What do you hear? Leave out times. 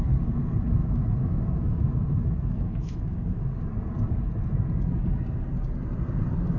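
Steady road and engine noise inside a moving car's cabin, mostly a low rumble.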